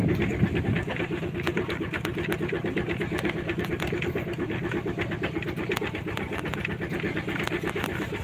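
A small engine running steadily with an even, fast pulse, overlaid with frequent light rattling clicks.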